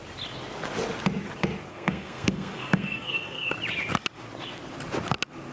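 Outdoor ambience: scattered clicks and knocks with a few short, high, wavering chirps, the longest about two and a half seconds in.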